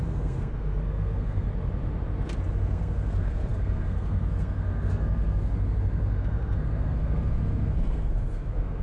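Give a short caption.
Scania R520 truck engine running on the move, its low note swelling and easing with load.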